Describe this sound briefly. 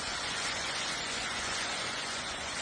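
Hurricane wind and heavy rain: a steady, even rushing noise.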